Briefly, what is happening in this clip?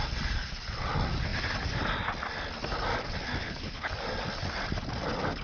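Mountain bike rattling and clattering as it rolls over a rocky dirt trail: a dense run of irregular clicks and knocks from the chain, wheels and frame, over a steady low rumble of wind on the microphone.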